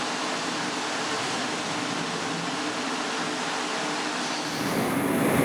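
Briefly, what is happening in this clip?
Steady running noise of a potato-peeling line.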